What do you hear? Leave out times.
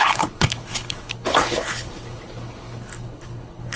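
Packs of 2021 SPx hockey cards being torn open and their wrappers crinkled by hand, in several bursts of tearing and rustling with light clicks and quiet pauses between.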